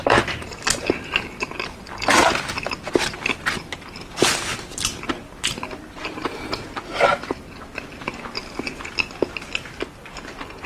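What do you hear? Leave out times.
A person eating: wet chewing of spaghetti, and biting and chewing crispy fried chicken with many irregular crunches and mouth clicks.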